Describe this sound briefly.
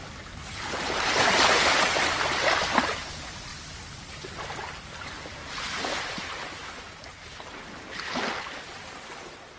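Gentle waves.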